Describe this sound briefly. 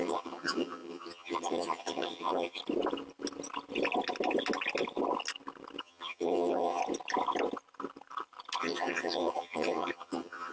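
Hands working a screwdriver on an opened vacuum cleaner: irregular scraping, clicking and rattling of its plastic housing and parts as they are taken apart around the motor.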